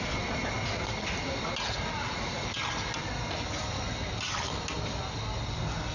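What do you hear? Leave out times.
A metal spatula stirring chunks of lamb in a large steel karahi, over a steady cooking and background noise.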